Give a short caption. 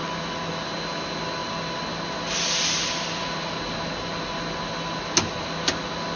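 Plastic tubing extrusion line running at its set screw speed: a steady machine hum with several constant tones.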